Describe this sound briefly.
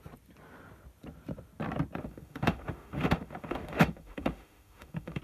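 Irregular plastic clicks, knocks and rubbing from a vacuum cleaner's parts being handled and pushed back into place close to the microphone.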